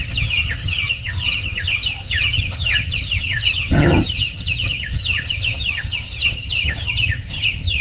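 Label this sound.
livestock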